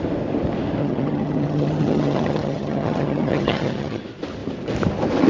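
Snowboard sliding and scraping over soft, chopped-up snow: a steady rushing scrape that swells around one and a half seconds in and again near the end.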